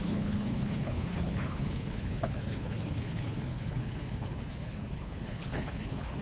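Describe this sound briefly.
Steady low rumble of background noise, with indistinct voices and a few sharp clicks scattered through it.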